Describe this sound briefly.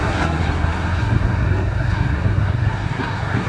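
Diesel engines of a small crawler bulldozer and a loaded dump truck running steadily, the engine note shifting a few times as the machines work.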